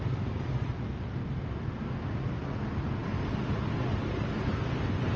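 Street traffic: motorcycles and cars passing, with the steady low diesel rumble of an approaching Mercedes-Benz OH 1626 coach.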